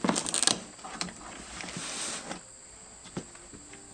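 A knife slitting the packing tape on a cardboard shipping box, with the cardboard flaps scraping and rustling. There are sharp scrapes in the first second and a longer hissing scrape around two seconds in.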